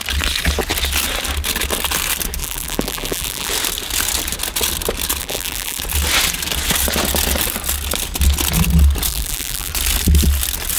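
Continuous crackling and rustling noise over a low rumble, with a few heavier low thumps past the middle.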